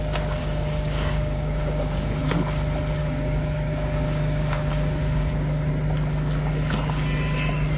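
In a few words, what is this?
boat engine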